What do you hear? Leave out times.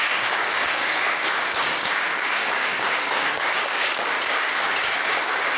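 Church congregation applauding.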